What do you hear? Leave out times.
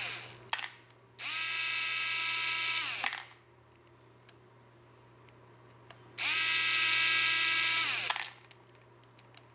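Cordless electric screwdriver backing out the back plate screws of a small nitro model engine.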